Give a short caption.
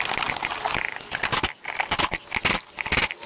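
Cordless power driver running in many short bursts with sharp clicks and rattles, snugging down the crankcase screws of a PW80 engine a little at a time.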